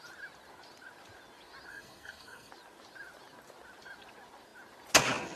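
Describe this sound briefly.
Short duck calls repeating over and over.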